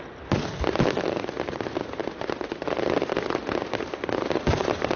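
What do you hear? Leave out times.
Aerial fireworks show: a continuous dense crackle of many small pops.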